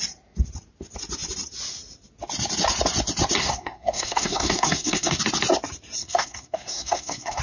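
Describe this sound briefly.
A drawing tool shading back and forth on paper in rapid strokes.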